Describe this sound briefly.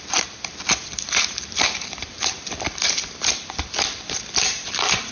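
Glossy slime peeled out of a plastic mold and kneaded and stretched by hand: a stream of small sticky clicks and pops.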